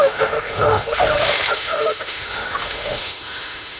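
African wild dogs giving short, bird-like twittering calls while feeding at a kill, with a sharp noisy burst about one and a half seconds in.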